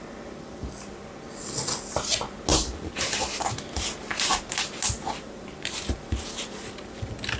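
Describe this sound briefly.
Kinetic sand cut into cubes being broken up and scooped by hand: a run of short, quiet crumbling crackles.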